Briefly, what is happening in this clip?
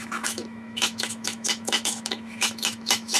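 Knife chopping food on a cutting board.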